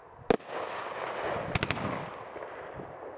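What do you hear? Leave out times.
Hop Kee Survivor consumer firework cake firing its shots: sharp shell-burst bangs, some single and some in quick clusters.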